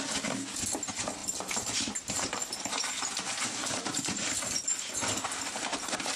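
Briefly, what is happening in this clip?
Dogs ripping and chewing a cardboard box, with continuous tearing, crunching and scuffling, mixed with dog growls and barks.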